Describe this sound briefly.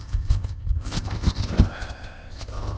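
Fabric privacy curtains in a truck cab being handled and drawn back: a dense rustling of cloth with many small clicks and scrapes of the curtain runners. Under it sits a steady low hum from the truck's running engine.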